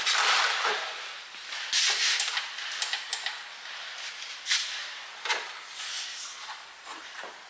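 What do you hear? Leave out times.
Scattered handling noises from someone moving about at an open car engine bay: brief rustles and a few soft knocks and clicks.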